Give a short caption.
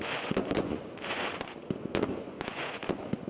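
A 100-shot, 1.2-inch consumer fireworks cake (P7108 'Prometheus') firing in rapid succession.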